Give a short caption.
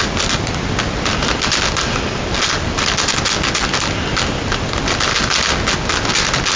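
Plastic layers of a MoYu AoFu WRM 7x7 speedcube clicking and clacking as it is turned fast. The turns come in irregular flurries of quick clicks with short pauses between them.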